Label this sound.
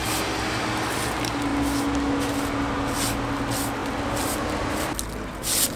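broom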